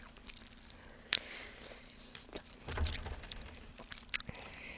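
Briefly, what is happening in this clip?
Close-miked eating of spicy fried chicken.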